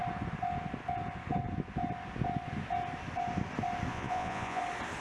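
Japanese level-crossing alarm ringing, a single clear ding repeating evenly about twice a second, over a low rumble from an approaching freight train.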